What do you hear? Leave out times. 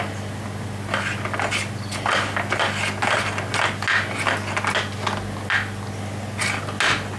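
Cats' paws batting at a Catit Design Senses Play Circuit, a plastic ball track.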